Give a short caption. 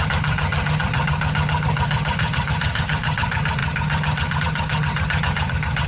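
Yanmar TF120 single-cylinder diesel on a two-wheel walking tractor, running with a fast, even exhaust beat while it pulls a plow through hard soil, slowly fading as it moves away.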